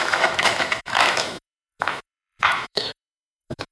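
Small metal hardware rattling and clicking in a plastic parts tray as it is picked through by hand: a rustle for about a second and a half with one sharp click in it, then a few separate clicks and small ticks.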